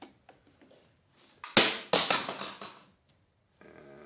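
Handling noise close to the microphone: a few light clicks, then two sharp knocks with scraping about two seconds in, fading over the next second.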